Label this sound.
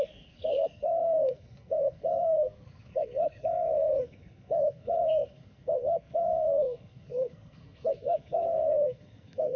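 dove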